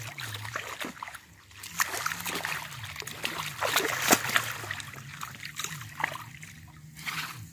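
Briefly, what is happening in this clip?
A pig wallowing in a muddy puddle.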